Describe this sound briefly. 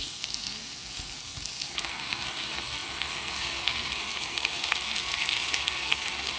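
Meat and vegetables sizzling in a frying pan.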